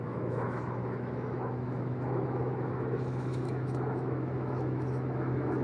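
Steady low drone of a distant engine, a held hum that does not change, over the rushing noise of the river.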